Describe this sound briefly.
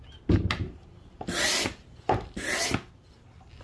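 Hand oil-extractor pump drawing old engine oil out through a tube in the dipstick tube: faint handling clicks and rubs.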